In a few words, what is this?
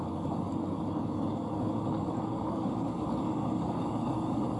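combine harvester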